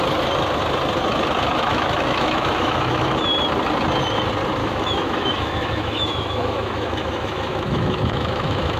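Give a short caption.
Belarus tractor's diesel engine running steadily under load as it drags a levelling blade through a flooded field, with water and mud churning around the tyres and blade.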